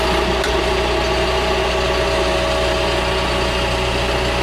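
Tractor engine running steadily at low speed, with a single sharp knock about half a second in.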